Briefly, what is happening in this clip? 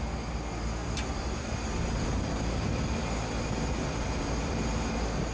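Wind buffeting the microphone over a steady machine hum, with a few sharp metallic clicks from wrench work on the compressor fittings.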